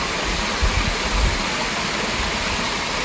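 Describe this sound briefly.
Steady rushing outdoor noise.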